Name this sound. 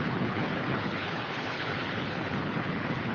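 waterfall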